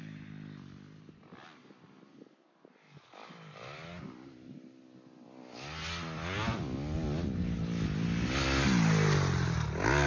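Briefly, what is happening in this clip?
Dirt bike engine revving hard and backing off over and over, its pitch climbing and dropping through the gears as it is ridden around a motocross track.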